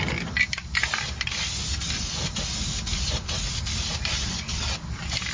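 Aerosol spray-paint can hissing as paint is sprayed, starting about half a second in and carrying on in long spurts broken by many brief stops.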